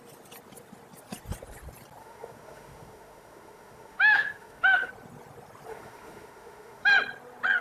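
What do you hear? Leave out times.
Common raven calling: two short calls.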